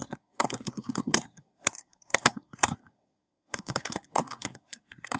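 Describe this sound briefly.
Computer keyboard typing: bursts of rapid keystrokes separated by short pauses.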